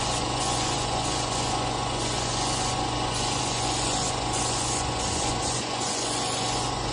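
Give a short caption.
Compressed-air paint spray gun hissing in repeated bursts as it is triggered on and off, over the steady hum of a small engine running throughout.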